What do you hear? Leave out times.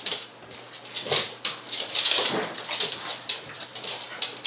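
West Highland white terriers playing on a hardwood floor: a constant irregular clicking and scrabbling of claws, with occasional short noises from the dogs.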